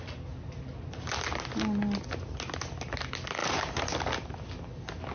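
Clear plastic zip-top bag crinkling as it is handled and pulled open, a run of crackles with the loudest one about two-thirds of the way through.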